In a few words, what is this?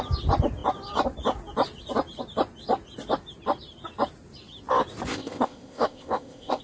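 hen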